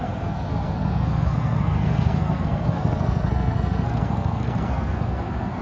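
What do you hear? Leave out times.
Airliner on approach to land.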